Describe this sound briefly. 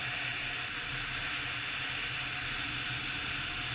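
Engine and wind noise from a BMW touring motorcycle cruising at highway speed: a steady rushing drone with a constant low hum, wind buffeting the bike-mounted camera's microphone.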